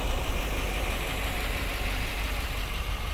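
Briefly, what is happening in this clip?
Steady idle of the truck's 6.6-litre Duramax LMM V8 turbodiesel, a low, even rumble.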